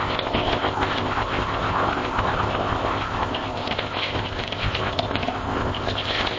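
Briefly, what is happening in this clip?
Steady rushing wind noise buffeting the microphone of a moving motorbike, with the bike's running and road noise underneath.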